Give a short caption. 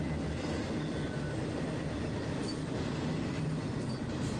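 Freight train rolling past: a steady rumble of steel wheels on rail, with scattered clicks as the wheels cross joints and occasional faint high wheel squeal.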